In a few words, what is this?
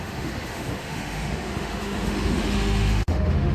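traffic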